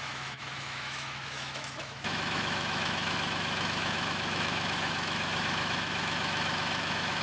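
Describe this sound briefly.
Heavy military vehicle engines idling: a steady low engine hum.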